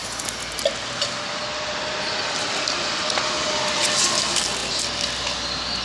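Wet canned cat food being scooped out of a tin onto plastic trays, soft squishing with scattered small clicks, over steady street noise.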